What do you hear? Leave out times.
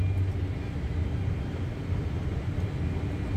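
Boeing 747 flight-deck noise in flight.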